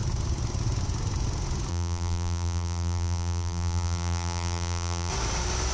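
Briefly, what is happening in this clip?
Hyundai i20's four-cylinder petrol engine idling, heard from the open engine bay.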